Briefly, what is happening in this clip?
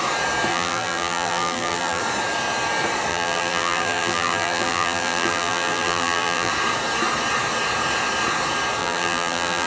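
Handheld heat gun blowing steadily over wet acrylic paint: a continuous rush of air with a thin, constant whine.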